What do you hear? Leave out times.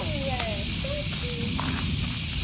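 Outdoor ambience: a steady high hiss over a low rumble.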